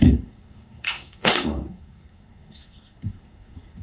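Hand rivet gun working a steel pop rivet set into hardwood: a few sharp metal clacks as the handles are squeezed and the jaws grip the mandrel, the loudest about one and a half seconds in, then fainter clicks.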